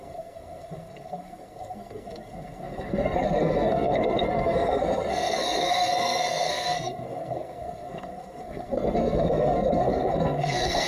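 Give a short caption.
Scuba regulator breathing underwater: the hiss of each inhalation through the demand valve, and the bubbling rumble of each exhalation. There are four breaths.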